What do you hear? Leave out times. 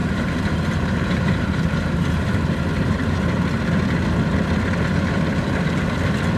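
Kubota DC105X rice combine harvester running as it cuts and threshes rice: a steady engine drone with a higher whine from the machine over it.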